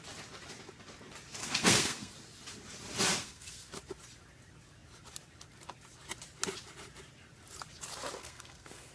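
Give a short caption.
Packing tape on a cardboard box being slit and torn open with a small blade.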